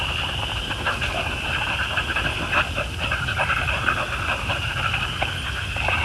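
Beagles panting faintly as they nose around, with many quick light ticks and rustles from their movement.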